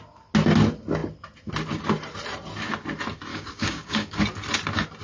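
Small brush scrubbing a printed circuit board wet with thinner, a rapid run of short scratchy strokes, cleaning the freshly soldered switch joints. A couple of sharp clicks come about half a second in.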